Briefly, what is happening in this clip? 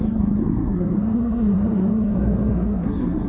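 ATV's V-twin engine running steadily under throttle, its pitch rising and dipping a little as the speed changes.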